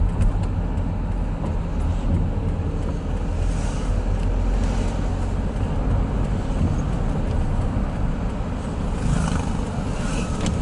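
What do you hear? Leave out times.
Road vehicle running with a steady low rumble of engine and road noise.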